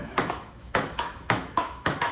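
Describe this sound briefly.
Table tennis rally.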